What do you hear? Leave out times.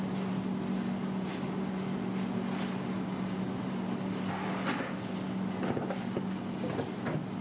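A steady low machine hum in a bakery kitchen.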